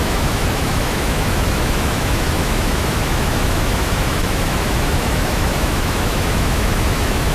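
Steady, even hiss of noise like static, spread over all pitches with no tone or rhythm in it.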